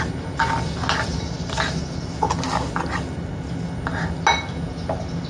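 A spoon stirring sugar into char siu sauce in a bowl, clinking and tapping against the bowl's side at irregular moments, with one sharper clink about three quarters of the way through.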